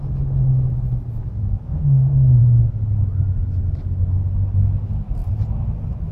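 An engine running with a low, steady hum that steps down in pitch about one and a half seconds in.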